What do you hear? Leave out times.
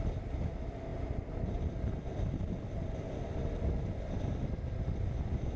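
BMW R850R's air-cooled flat-twin boxer engine running steadily as the motorcycle rides along at road speed, mixed with a heavy rumble of wind on the bike-mounted microphone.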